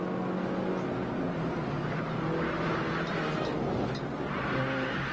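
Rally car engine running at steady revs under load, heard from inside the cabin over road noise. Its note drops a little in the last couple of seconds.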